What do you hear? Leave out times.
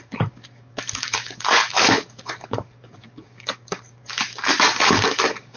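Plastic trading-card pack wrappers being torn and peeled open by hand.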